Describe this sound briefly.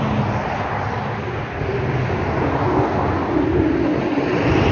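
Road traffic passing: vehicles go by one after another, their engine and tyre noise swelling and fading.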